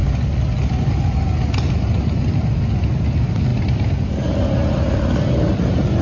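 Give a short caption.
A procession of motorcycles, mostly cruisers and touring bikes with a trike among them, riding slowly past one after another. Their engines make a loud, steady, low rumble.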